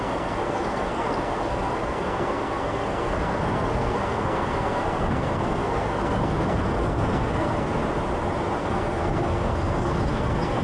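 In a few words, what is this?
jet engine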